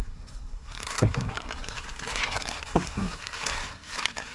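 Plastic bag crinkling and rustling as food is unpacked from a cooler bag, with two knocks of items set down on a wooden picnic table, about a second in and again about two seconds later.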